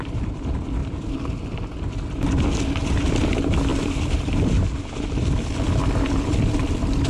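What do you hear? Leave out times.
Mountain bike ridden along a dirt trail: a steady rumble of tyres and wind on the microphone, with frequent knocks and rattles as the bike goes over bumps, and a constant low hum underneath.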